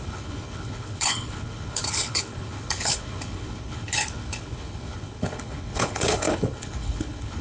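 Miniature stainless steel toy pots, pans and utensils clinking against each other as they are picked up and set down: a scattered series of light metal clinks, with a quick cluster of them about five and a half seconds in.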